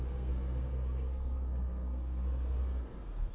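Car driving along a road: a steady low rumble of engine and road noise, which briefly drops away about two and a half seconds in.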